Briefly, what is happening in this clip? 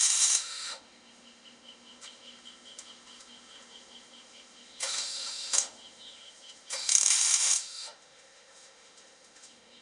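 MIG welder laying short stitch welds on a steel car muffler shell.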